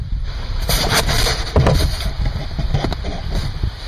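Wind buffeting the microphone, a loud low rumble, with a few knocks of the camera being handled.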